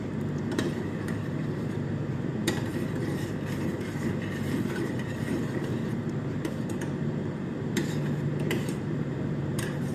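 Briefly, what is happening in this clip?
A metal spoon stirring a thickening cream sauce in a small stainless steel saucepan, clicking and scraping against the pan at irregular moments, over a steady low hum.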